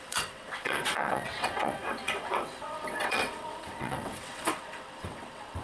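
Irregular clicks, knocks and clatter of a spoked bicycle wheel and its Sturmey Archer hub being handled and repositioned in a bench vise, with the two sharpest knocks about a second and a half and three seconds in.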